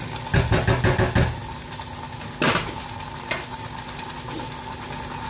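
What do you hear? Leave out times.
Tomato-and-spice masala sizzling steadily in a stainless steel saucepan over a high gas flame, with a faint steady hum underneath.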